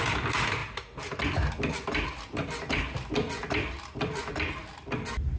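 Low-profile hydraulic floor jack being pumped under the car, its handle and pump mechanism clicking and clanking in a quick, even rhythm of about three a second that stops shortly before the end.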